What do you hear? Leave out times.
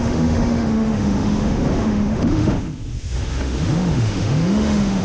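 Jet ski engine running steadily at speed over rushing water, with wind on the microphone.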